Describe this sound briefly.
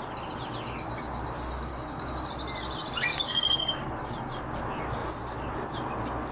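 Caged songbirds.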